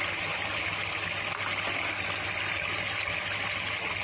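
A steady, even hiss with a faint low hum underneath: cooking noise from the pot of arvi gosht on the stove as it is stirred.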